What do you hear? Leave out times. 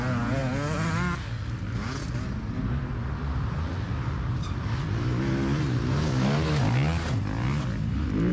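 Yamaha YZ250F four-stroke single-cylinder enduro bike engine revving hard under riding, its pitch rising and falling constantly as the throttle is worked.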